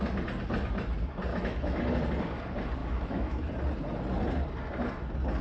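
Arrow Dynamics steel roller coaster train running on its track, a steady low rumble of wheels and structure with rapid clacking from the track.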